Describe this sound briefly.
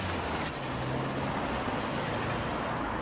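Steady road traffic passing close by.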